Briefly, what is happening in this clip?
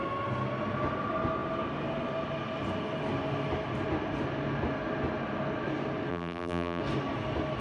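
Queensland Rail electric multiple-unit train running alongside a station platform.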